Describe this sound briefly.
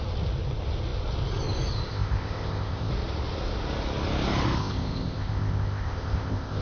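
Wind buffeting and rumbling steadily on the microphone of a moving bicycle rider.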